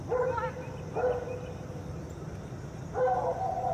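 A dog barking three times, the third bark drawn out longer than the first two.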